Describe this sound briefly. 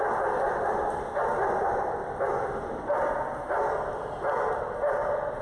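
A dog barking repeatedly.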